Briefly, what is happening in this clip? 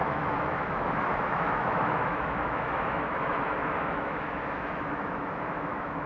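Steady motor-vehicle noise.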